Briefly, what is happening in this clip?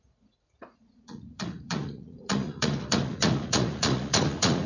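Hammer blows on a timber frame: a few spaced strikes.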